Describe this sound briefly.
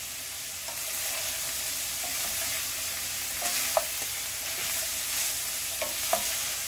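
Sliced bitter melon and ground beef sizzling in a frying pan while a wooden spatula stirs them, with irregular sharp knocks of the spatula against the pan.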